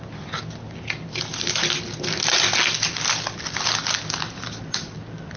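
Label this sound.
plastic bag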